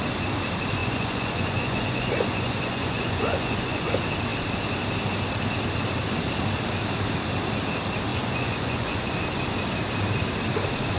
桃米里, 埔里鎮 Puli Township - Night hamlet
Night hamlet, Insects sounds, Dogs barking, Frogs chirping, The sound of water streams
Zoom H2n MS+XY